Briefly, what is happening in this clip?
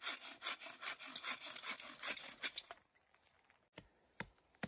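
Collapsible bucksaw cutting through a dead branch with quick, even back-and-forth strokes, in two long bouts with brief pauses between them.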